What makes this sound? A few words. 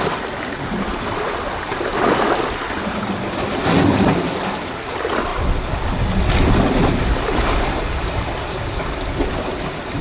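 ocean waves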